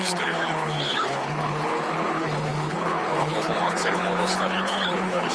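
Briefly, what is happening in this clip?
Honda Integra Type R DC2's four-cylinder VTEC engine heard from inside the cabin, running hard on a gravel rally stage, its pitch dropping and climbing again several times with gear changes and throttle. Sharp ticks of loose gravel hitting the car come through now and then.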